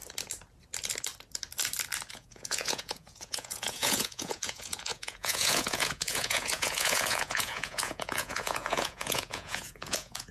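The foil wrapper of a Pokémon Hidden Fates booster pack being torn open and crinkled by hand, a dense run of crackling that is busiest and loudest in the second half.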